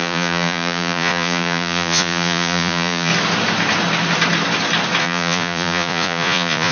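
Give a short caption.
Steady background hiss with faint scattered ticks, like rain pattering, over a low steady hum.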